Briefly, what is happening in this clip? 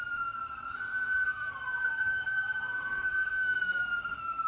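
Police sirens wailing.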